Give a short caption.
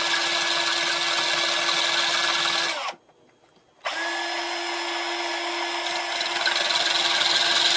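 Battery-powered Black & Decker drill running with its bit grinding into the muffler's end cap to drill out the exhaust baffle: a steady motor whine over a grinding rasp.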